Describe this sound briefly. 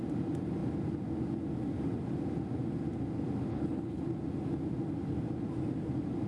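Airliner cabin noise on approach: a steady, deep drone of engines and rushing air heard from inside the cabin at a window seat, with a faint even hum on top.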